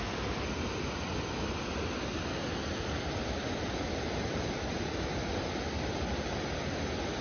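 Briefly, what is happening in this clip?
River water rushing over a stepped weir and around rocks, a steady roar of white water from a river running high after the monsoon.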